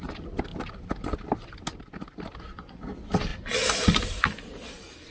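A knife blade scraping and cutting through the oil-soaked pleated paper of a used oil filter element, a run of small clicks and scratches. About three and a half seconds in there is a sudden louder rustling scrape and a knock.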